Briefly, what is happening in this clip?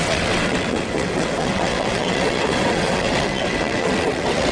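Freight cars of a mixed freight train rolling past close by.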